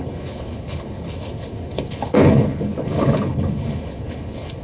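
A wooden loading-ramp plank knocks hard against a pickup truck about two seconds in, then rattles and scrapes for a second or so, with another knock at the very end.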